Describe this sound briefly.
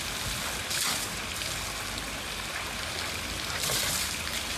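Pool water trickling steadily as an African elephant dips its trunk in it, with about five short splashes spread through.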